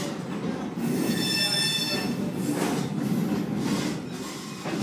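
Railroad cars rolling slowly on jointed track, a steady rumble heard from the caboose, with steel wheels squealing on the rails on a curve for about a second and a half, starting about a second in.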